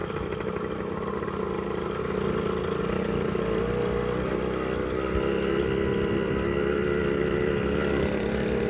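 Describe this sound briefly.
Motorcycle engine running under way, heard from on the moving bike.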